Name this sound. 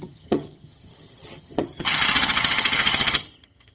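impact wrench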